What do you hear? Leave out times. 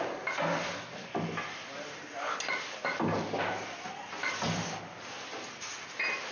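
Firefighters in turnout gear and breathing apparatus crawling through a search drill: irregular scraping, knocking and clanking of gear and air cylinders against the floor and walls, with bursts of hiss from their air masks.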